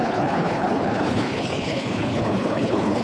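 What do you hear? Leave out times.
Several go-kart engines running together as karts lap the track, a continuous din whose engine notes rise and fall as the karts pass and accelerate.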